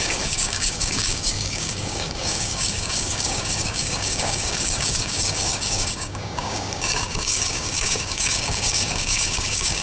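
Wire whisk faintly scraping and rasping around a stainless steel saucepan of semolina polenta as it thickens and absorbs the milk and water, with a light knock about seven and a half seconds in.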